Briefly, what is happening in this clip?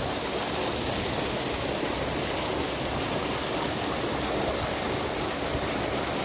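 Rushing water of a waterfall.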